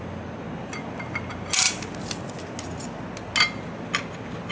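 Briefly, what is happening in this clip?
Steel and brass clutch plates of a Twin Disc MG509 marine gear clinking against each other and the splined hub as they are set one at a time onto the clutch pack.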